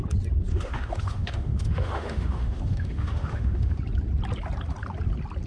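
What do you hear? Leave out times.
Water sloshing and splashing as a person wades through waist-deep water, over a steady low rumble of wind on the microphone.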